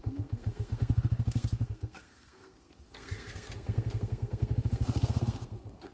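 Motorcycle engine chugging at low revs with an even, rapid exhaust beat. It swells louder twice: for about a second near the start, then for about a second and a half after a lull in the middle, as the bike is forced through soft ground where it is sinking.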